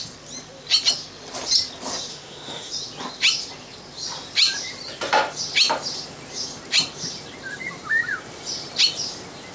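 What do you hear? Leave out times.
Barn swallows at a mud nest.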